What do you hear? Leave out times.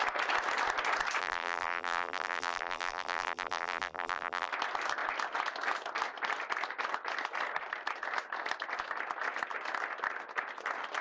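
An audience applauding.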